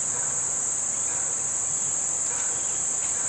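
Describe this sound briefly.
Chorus of insects, crickets or similar, making a steady high-pitched drone without a break, with a few faint chirps.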